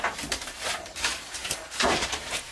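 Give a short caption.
Intermittent swishes, scrapes and knocks of hand work.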